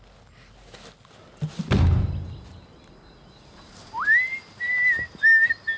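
A deep, heavy thud with a short rumble about two seconds in, then a person whistling: one note gliding up, followed by several short held high notes.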